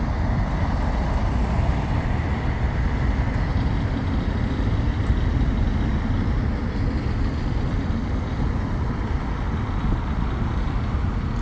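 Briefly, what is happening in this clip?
Steady road traffic: the engines and tyres of a lorry, buses and cars passing, a continuous rumble with no pauses.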